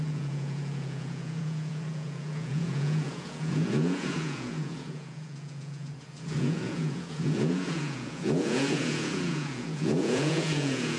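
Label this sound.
car exhaust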